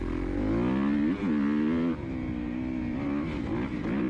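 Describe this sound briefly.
A 2020 Kawasaki KX250's four-stroke single-cylinder engine running at low revs with a few short throttle blips.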